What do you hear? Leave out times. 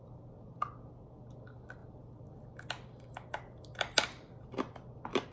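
A person crunching and chewing a small pink capsule-shaped candy.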